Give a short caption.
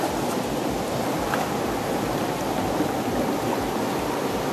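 Fast-flowing river water rushing steadily, with a few faint clicks.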